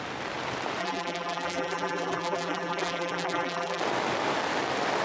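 Steady hiss of rain falling, slowly growing a little louder.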